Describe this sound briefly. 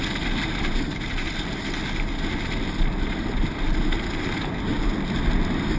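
Wind rushing over an on-board camera's microphone, with mountain bike tyres rolling and rattling over a dirt and leaf-covered trail during a fast downhill descent.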